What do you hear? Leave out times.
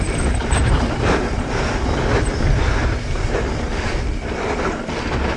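Mountain bike riding fast down a dirt trail: tyres rumbling over packed dirt and the bike clattering with many small knocks over bumps, with wind buffeting the microphone.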